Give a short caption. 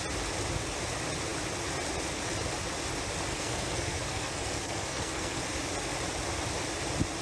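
Waterfall: a steady, unbroken rush of falling water.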